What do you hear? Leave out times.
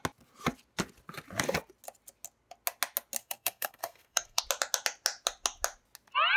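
Quick clicks, taps and crackles of hands opening and handling toy packaging.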